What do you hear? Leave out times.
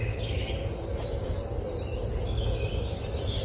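Several songbirds singing and chirping at once, a busy spring bird chorus of short trills and chirps throughout, over a steady low rumble.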